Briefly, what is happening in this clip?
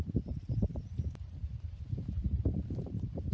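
Wind buffeting the microphone in uneven gusts, with a few light clicks and knocks.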